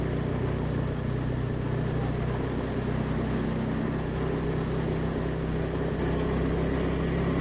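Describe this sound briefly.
Steady engine and road noise of a vehicle being driven, an even hum that holds without change.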